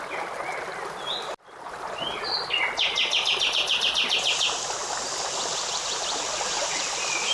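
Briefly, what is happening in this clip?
Birds chirping in short, rapid trills over a steady rushing hiss.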